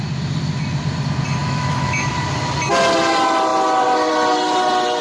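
Union Pacific diesel freight locomotive rumbling past. About three seconds in, its air horn sounds one long multi-tone chord that drifts slightly down in pitch as it passes, then stops just before the end.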